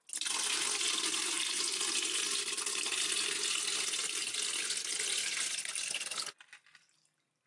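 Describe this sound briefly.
Hundreds of water-gel beads poured from a plastic bucket into an upright plastic pipe.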